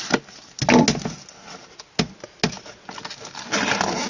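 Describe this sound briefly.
Gloved hands handling trading cards and hard clear plastic card holders: scattered rustling, scraping and light clicks of card and plastic.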